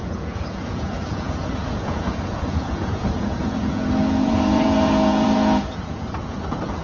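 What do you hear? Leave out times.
Ride-on scale steam train rolling along its track with a steady rumble.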